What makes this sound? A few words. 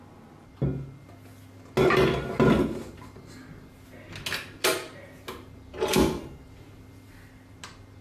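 stand mixer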